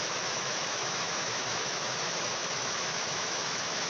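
A steady, even hiss at constant loudness covers the whole sound, with one faint click about four seconds in.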